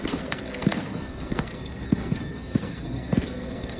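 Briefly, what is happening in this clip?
Footsteps and clanks of armoured guards on a stone floor: scattered, irregular sharp knocks over a steady low hum.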